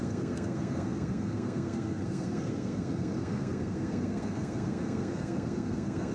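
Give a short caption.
Cabin noise of a Boeing 767-300ER descending on approach: a steady low rumble of engines and rushing air, heard from inside the passenger cabin.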